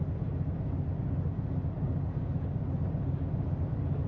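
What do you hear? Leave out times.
Steady low drone of a ship's diesel engine running at constant speed.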